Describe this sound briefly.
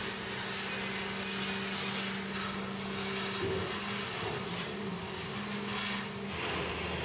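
A truck engine running steadily, with scattered knocks and wooden creaks and clatters, about half a dozen, as the crated four-post lift slides along the deck on skates.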